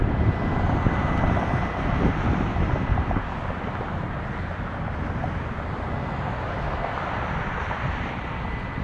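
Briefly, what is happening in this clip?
Boeing 777-200LR's twin GE90 turbofans at takeoff power, heard from a distance as a deep, noisy rumble.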